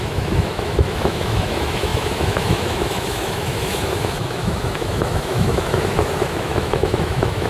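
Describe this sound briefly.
Steady wind and surf noise, with wind buffeting the microphone in uneven gusts.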